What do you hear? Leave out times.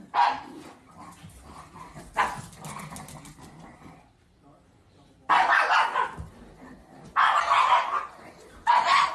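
A dog barking, about a dozen loud, short barks at irregular intervals, some in quick runs of two or three.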